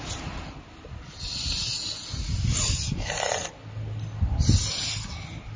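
Breathy hissing close to the microphone in several separate bursts of about a second each, like a child hissing or blowing out breath.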